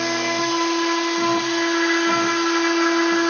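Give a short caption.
Spindle of a mostly 3D-printed CNC router (MPCNC) running with a steady whine as it mills a pattern into a board.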